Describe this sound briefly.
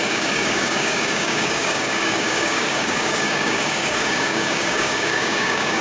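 Handheld hair dryer blowing steadily, with a whirring hum, through hair held up on a round brush.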